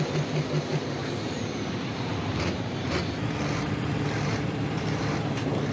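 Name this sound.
tractor engine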